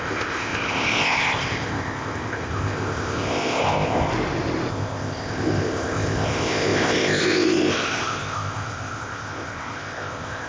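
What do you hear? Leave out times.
Road traffic: vehicles pass one after another, each swelling and fading.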